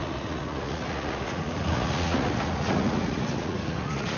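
Steady low rumbling outdoor street ambience, like traffic noise.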